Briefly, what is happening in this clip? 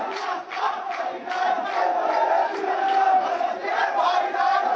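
A large crowd of marching men chanting and shouting slogans together, loud and continuous, with hand-clapping.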